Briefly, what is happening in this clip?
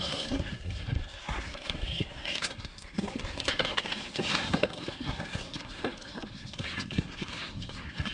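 Irregular wet clicks, knocks and splashing as crabs, apple snails and small fish are handled and sorted by hand in a plastic tub of water.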